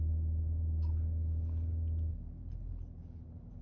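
Low steady hum of a car heard from inside the cabin, which cuts off a little past two seconds in and leaves quieter cabin noise with a few faint small clicks.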